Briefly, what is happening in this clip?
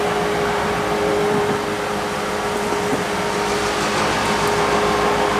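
Norfolk Southern GP38-3 diesel-electric locomotive running as it pulls a string of freight cars slowly past, a steady engine rumble with a constant whine held over it.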